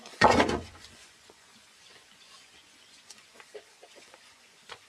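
A long hollow bamboo water pipe set down onto the ground and stone rim, landing with one heavy thud about half a second in, followed by a few faint knocks.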